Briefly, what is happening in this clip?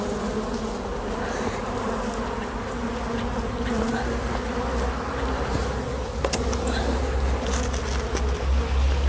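A mass of honeybees from an opened, highly defensive ('hot') hive buzzing in a steady hum, the sound of agitated bees in the air around the hive.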